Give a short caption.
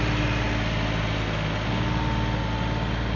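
Kioti NX series tractor's diesel engine working under load as it pulls a box scraper through spread aggregate.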